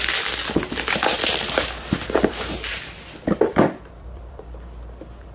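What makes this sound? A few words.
plastic packaging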